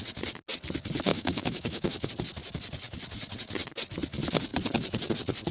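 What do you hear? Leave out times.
Scratchy scribbling of colouring on paper.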